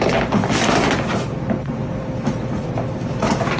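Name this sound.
fabric rustling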